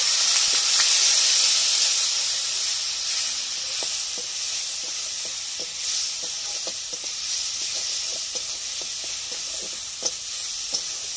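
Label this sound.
frying food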